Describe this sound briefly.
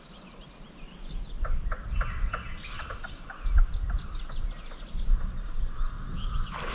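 Birds singing and calling, with short high chirps, sweeping notes and rapid trills throughout.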